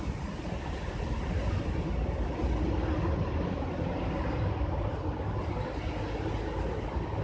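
Steady low rumbling background noise.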